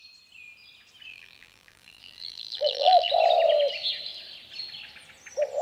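Birds chirping and trilling in high notes, with a louder, lower call of arching notes that comes twice, about three seconds apart.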